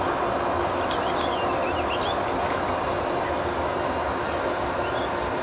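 Insects trilling steadily over an even, low background noise, with a few short bird chirps between about a half and two and a half seconds in.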